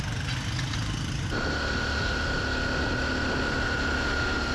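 Motorbike engine running while riding, with rushing wind on the microphone. The sound changes abruptly about one and a half seconds in, and a steady high whine joins from then on.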